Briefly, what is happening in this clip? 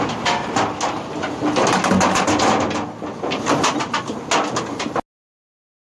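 Grimme SE 260 potato harvester's picking table running loaded with potatoes: a loud, dense rattle and clatter of tubers and machinery with many sharp knocks.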